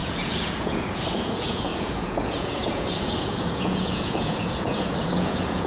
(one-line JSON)
{"title": "Salesiani, Torino, Italy - Ambience of the Salesiani courtyard", "date": "2015-03-19 07:23:00", "description": "Birds, traffic, and echoey voices and footsteps.", "latitude": "45.08", "longitude": "7.68", "altitude": "239", "timezone": "Europe/Rome"}